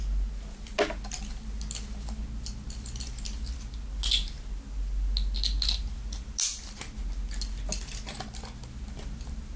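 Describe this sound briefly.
A lanyard being handled on a wooden table: its metal clip clinks and taps, with scattered sharp clicks and soft handling of the strap and card.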